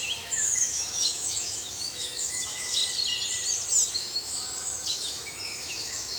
A lot and a lot of juvenile Great Tit, Robin, Common Chaffinch, Common Buzzard, cyclists.
Thuin, Belgium, 3 June, ~11:00